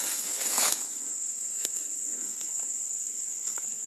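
Insects shrilling steadily in one continuous high tone, with a louder rustling noise in the first second.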